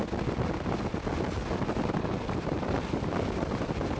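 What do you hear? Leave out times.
Steady rush of wind buffeting the microphone, mixed with the road noise of a vehicle driving along.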